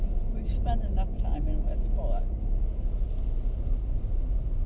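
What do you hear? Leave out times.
Steady low rumble of a car's engine and tyres on a narrow road, heard from inside the cabin, with voices talking now and then over it.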